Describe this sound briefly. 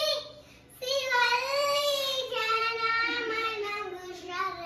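A child singing without accompaniment in a high voice, holding long notes.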